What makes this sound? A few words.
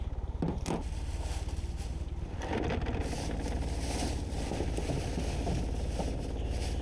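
handling noise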